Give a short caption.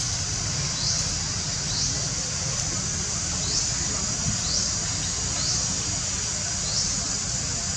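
Forest ambience.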